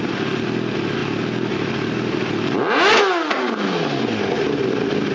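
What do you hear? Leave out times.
Kawasaki sportbike's inline-four engine through an aftermarket titanium slip-on exhaust.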